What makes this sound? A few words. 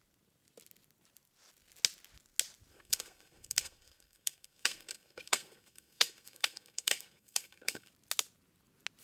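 knocks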